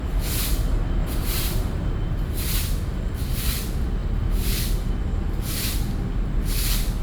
空軍八村, Hsinchu City - Clean the leaves
Clean the leaves, gecko sound, Formerly from the Chinese army moved to Taiwans residence, Binaural recordings, Sony PCM D100+ Soundman OKM II
North District, 北大路136巷19號, September 2017